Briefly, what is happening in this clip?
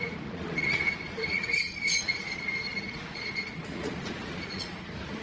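A freight train of loaded flat wagons rolling past, steel wheels running on the rails with a steady low whine.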